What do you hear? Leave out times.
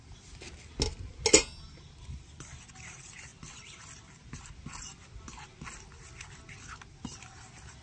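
Scattered clinks and knocks of kitchen utensils against dishes as a flour batter is being made.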